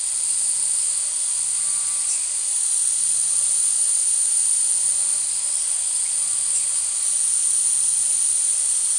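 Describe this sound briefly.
Steady high-pitched hiss with no speech, a constant background noise in the recording.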